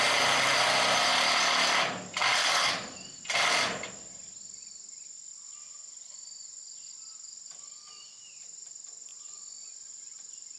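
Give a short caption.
A steady high insect buzz runs underneath throughout. It is broken by loud bursts of a power tool.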